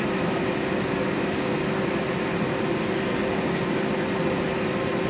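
Steady cabin drone of an Airbus A320-family airliner taxiing with its jet engines at idle, with a constant hum running through the rushing noise.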